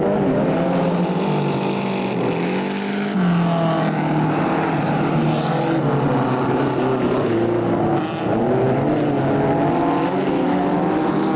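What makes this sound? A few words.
race car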